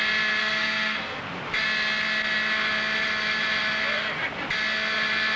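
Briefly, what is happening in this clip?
Ship's warning siren sounding three long, steady blasts with short breaks between them, a collision warning as the frigate and gunboat close on each other. Rushing sea wash runs underneath.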